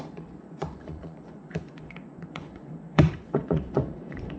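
Scattered light clicks and taps as a metal hose clamp and 3D-printed TPU adapter are handled and fitted around an electric motor, with a sharper knock about three seconds in.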